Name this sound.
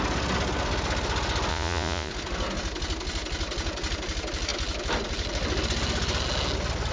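tractor engine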